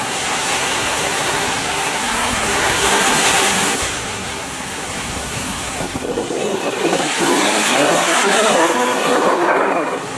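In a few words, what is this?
ocean surf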